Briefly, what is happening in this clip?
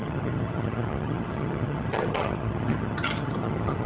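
Pot of beef tendon stew simmering on a gas stove, a steady low hiss and hum, with sharp metal clinks of a spoon and ladle against the pot.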